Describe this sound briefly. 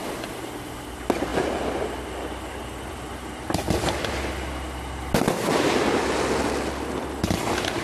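Illuminati Fireworks Dysfunctional Series 500-gram, 15-shot consumer fireworks cakes firing shot after shot.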